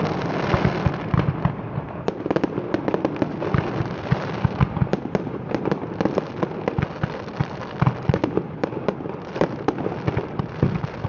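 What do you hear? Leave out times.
Fireworks display.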